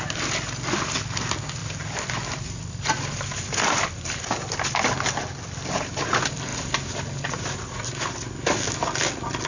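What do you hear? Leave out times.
Dry leaves and litter crackling and crunching underfoot, mixed with the rustle of a plastic sack being handled: a steady run of irregular sharp crackles.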